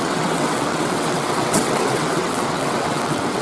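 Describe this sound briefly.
Steady rush of a small forest creek running over rocks.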